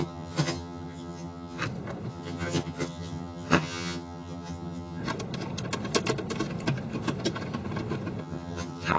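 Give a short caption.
Metal parts of an R.C. Allen Model 75 mechanical adding machine clicking and clinking as it is handled and its printing carriage is fitted back on. Scattered small clicks.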